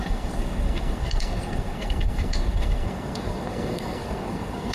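Light metallic clicks and ticks of bolts and a small wrench as a muffler is fitted and bolted back onto a small two-stroke engine, with one sharper click near the end.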